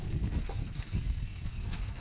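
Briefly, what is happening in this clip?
Wind buffeting a mountain biker's camera microphone as a low rumble during a ride, with scattered knocks and rattles from the bike on rough trail.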